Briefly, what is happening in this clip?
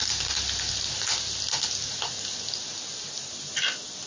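Curry leaves sizzling in hot oil with mustard seeds and urad dal in a steel kadai.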